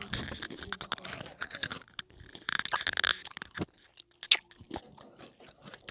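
Crunchy chewing of hot Cheetos close to the microphone, loudest in the first two seconds and again about three seconds in, then softer with scattered clicks.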